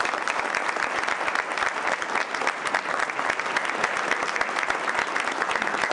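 A large audience applauding: dense, steady clapping from a room of over a hundred people.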